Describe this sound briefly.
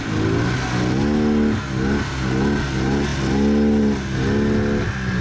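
Snowmobile engine revving up and down in quick repeated surges.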